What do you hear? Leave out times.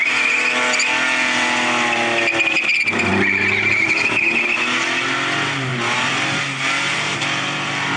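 Holden Commodore burnout car held at high revs, its engine note swinging up and down as the rear tyres spin and squeal continuously.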